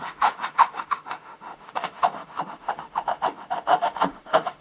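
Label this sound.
scratch-art stylus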